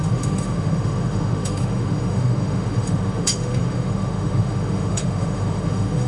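Metal spoon and fork clinking lightly against a plate of instant noodles as they are twirled: a handful of short clicks, the sharpest about halfway through. A steady low hum underneath is the loudest thing throughout.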